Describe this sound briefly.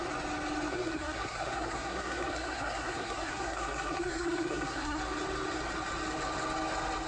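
Electric motors of Autolift motorhome stabilizer legs running with a steady whine as the legs lower toward the ground.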